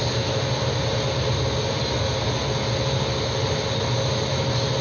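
Steady background hum and hiss, constant throughout, with a low hum and a fainter higher tone and no distinct clicks or knocks.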